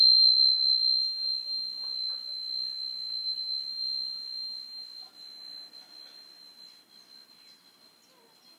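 High-pitched tuning fork struck once, ringing a single pure tone that fades away over about eight seconds.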